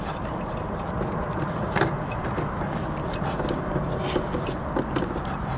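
Scraping and a few small clicks as wired connectors are handled and pushed onto a refrigerator compressor's terminals, over a steady low background rumble.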